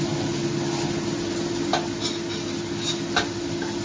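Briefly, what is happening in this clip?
Curry paste with shallots, garlic and ginger sizzling in a stainless steel wok while a spatula stirs it, with scattered clicks and scrapes of the spatula against the pan. A steady hum runs underneath.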